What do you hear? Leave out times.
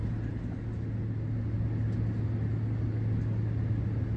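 Airliner cabin noise while taxiing: a steady low engine hum over an even rumble.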